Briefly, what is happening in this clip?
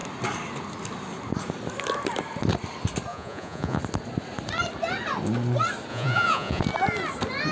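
Children's high-pitched voices calling and shrieking in play, with scattered knocks and footsteps on a playground climbing frame.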